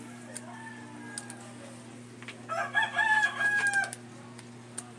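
A rooster crowing once, a call of about a second and a half starting near the middle. Before and after it there are a few light metallic clicks of pliers working at the brake master cylinder's lock ring, over a steady low hum.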